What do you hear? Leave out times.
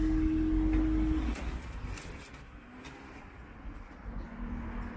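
Level crossing barrier drive running with a steady hum as the boom rises.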